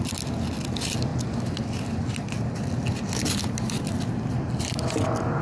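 Dried, fibrous mango seed husk being pried open by hand, giving scattered crisp crackles and snaps as the husk splits and tears away from the seed.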